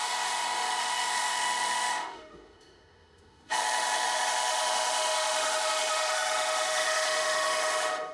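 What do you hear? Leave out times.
Freight locomotive air horn sounding four blasts.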